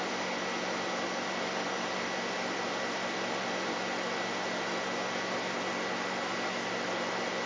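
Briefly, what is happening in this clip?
Steady hiss with a faint, thin high tone held at one pitch and no sudden sounds.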